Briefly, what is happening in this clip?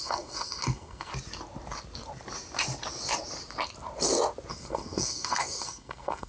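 Close-miked eating sounds: a man chewing rice and chicken curry eaten by hand, with wet lip-smacks and mouth clicks.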